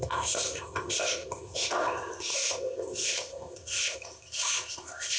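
Kitchen knife cutting a peeled yellow cucumber (dosakaya) held in the hand, the chunks dropping into a metal cooking pot: a run of short, sharp cuts and taps, about two or three a second and irregularly spaced.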